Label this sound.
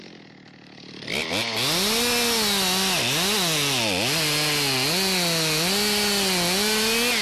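chainsaw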